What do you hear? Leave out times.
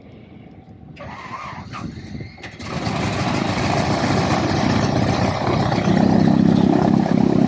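Stearman's Continental W670 seven-cylinder radial engine starting.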